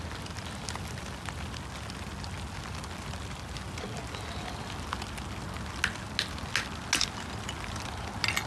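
A knife chopping into a small piece of wood on a rock: four sharp knocks in quick succession about five and a half seconds in, then a few lighter taps near the end.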